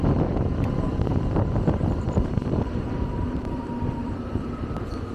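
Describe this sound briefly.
Passenger train running along the track, heard from on board: a steady rumble with many rattles and knocks, slowly easing off.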